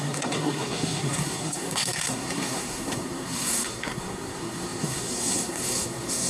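Low steady hum heard from inside a car in an automatic rollover car wash as the cycle ends, with a short clattering rattle about two seconds in and a few brief hisses afterwards.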